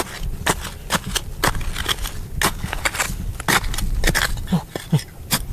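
Irregular sharp knocks and scrapes, about two or three a second: a hand tool chipping and digging at rock and gravel in an underground placer gold mine.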